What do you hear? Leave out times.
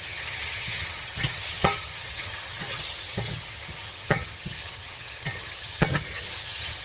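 Diced onions sizzling in a hot pan, with a slotted metal spatula stirring and scraping, giving many sharp clicks of metal on the pan.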